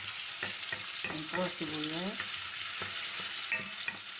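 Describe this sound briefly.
Garlic and onion sizzling in hot oil in a metal frying pan, with a steady hiss. A wooden spatula clacks against the pan again and again as it stirs.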